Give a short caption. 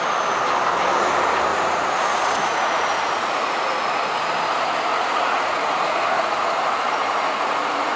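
Steady street traffic noise from trucks and cars.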